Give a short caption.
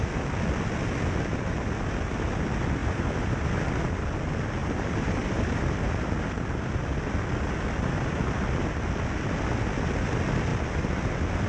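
Steady wind rushing over the microphone of a camera mounted on a car's bonnet, with the rumble of tyres on a gravel road; no clear engine note stands out.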